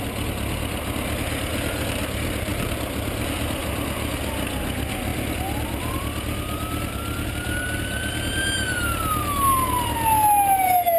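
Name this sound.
motorcycle engine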